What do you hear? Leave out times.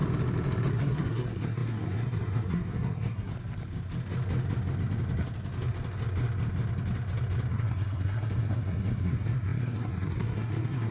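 Yamaha RD350's two-stroke parallel-twin engine running at a steady idle, with a few brief dips in level.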